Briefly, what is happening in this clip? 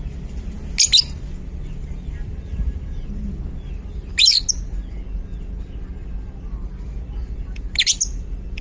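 Lovebird giving its 'ngetik' (typing) call: short, sharp single chirps. They come irregularly.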